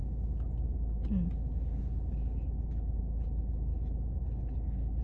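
A person chewing food with faint mouth clicks, and one short closed-mouth hum about a second in, over a steady low rumble.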